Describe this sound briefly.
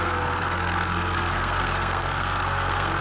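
Honda Interceptor 700's V4 engine running at a steady cruise, with wind noise over the bike-mounted microphone.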